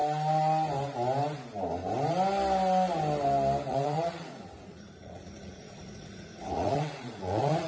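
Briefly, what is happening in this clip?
Stihl MS 250 two-stroke chainsaw running at high revs while cutting, its engine note sagging and recovering a couple of times under load.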